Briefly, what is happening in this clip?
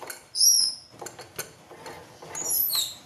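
Aluminium pressure cooker being shut and set on a gas stove burner: metal clinks and knocks as the lid and handles are pressed down.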